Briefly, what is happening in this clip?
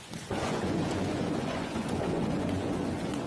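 Steady rain falling, with two rolls of thunder.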